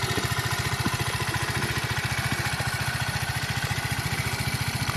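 Barton Volcano moped's 49 cc single-cylinder four-stroke engine idling with a steady, even putter.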